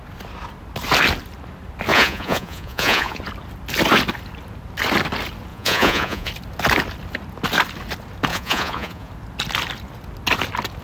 Sound effects > Human sounds and actions
Ice-Swamp Walk
Foley of footsteps through ice water/sludge. Could double up as swamp walking audio.
Feet, Foot, footsteps, Rain, sludge, snow, steps, swamp, walk, walking, Wet, winter